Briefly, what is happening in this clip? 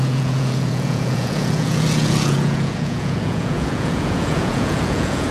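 M4 Sherman tank passing under way, its engine running loud with a deep hum that rises and falls in pitch.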